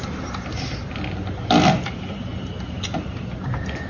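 Electrical wires and a crimp connector being handled during wiring: faint rustling with a few light clicks, the sharpest about two seconds in.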